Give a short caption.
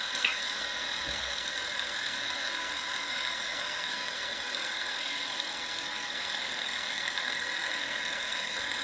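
Small electric ballast pump of a model submarine's watertight cylinder running with a steady whine, pumping the ballast tank dry.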